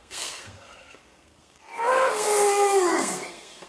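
A man's strained vocal groan of effort while curling a heavy loaded EZ bar on a preacher bench. It lasts about a second and a half from about two seconds in, and slides down in pitch as it ends. It is preceded by a short sharp breath just after the start.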